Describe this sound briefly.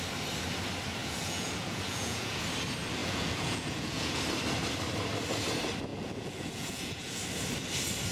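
Double-stack container freight cars rolling past on steel rails: a steady rumble of wheels on rail with faint high ringing tones and scattered clicks and clanks from the cars' running gear.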